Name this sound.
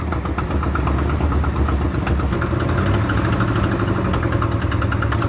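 car engine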